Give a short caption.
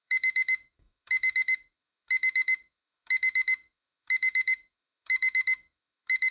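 Electric kitchen timer alarm going off.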